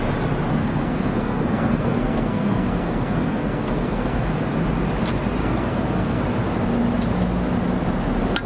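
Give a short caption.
Battered squid strips deep-frying in a wok of hot oil: a steady sizzle, with a few sharp clicks of metal tongs.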